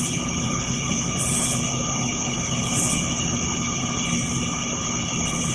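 Crickets trilling steadily, with a higher insect note pulsing about every second and a half, over a low steady hum.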